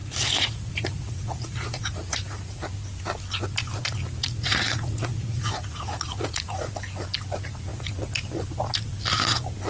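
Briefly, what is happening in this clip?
A person eating fried tilapia: crisp bites and chewing with sharp crunches at irregular moments.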